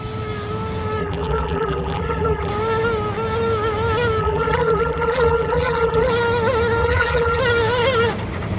Squeeky fan resolution
Recorded on iPhone 12 of a dual-blade window fan where on of the fans/blades starts off stuck, squeaks, until it catches up to the other
fan, hum, ventilation, noise, mechanical